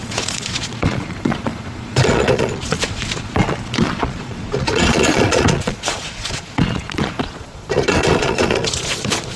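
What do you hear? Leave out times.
A basketball thudding and bouncing, heard as sharp single knocks. Between them come stretches of running steps and clattering as the portable hoop's rim and backboard are hit during repeated dunk attempts.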